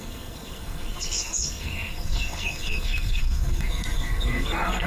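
Birds chirping and calling over a steady high buzz of insects, with one quick run of repeated chirps about two seconds in; a voice begins near the end.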